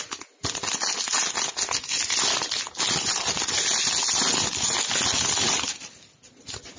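Foil booster-pack wrapper of trading cards being torn open and crinkled by hand: a dense crackling rustle that starts just under half a second in and stops about a second before the end.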